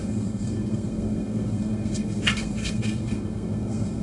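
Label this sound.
animal call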